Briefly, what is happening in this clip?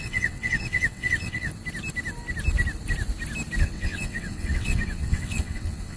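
Francolin (teetar) calling: scattered high notes.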